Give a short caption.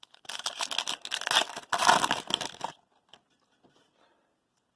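Foil wrapper of an Upper Deck hockey card pack being torn open and crinkled.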